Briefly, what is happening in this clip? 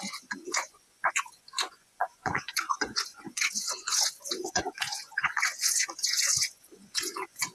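Close-miked chewing and lip smacking as a man eats rice and chicken curry by hand, a steady run of wet clicks and chews.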